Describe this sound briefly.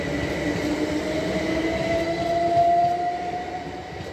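Southern Class 377 Electrostar electric multiple unit running through the station, growing louder as it nears and passes.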